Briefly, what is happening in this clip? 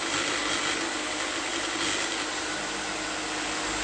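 Electric jigsaw mounted upside down under a bench table, running steadily as its blade saws through a thin wooden strip: a constant motor whine with the rasp of the blade.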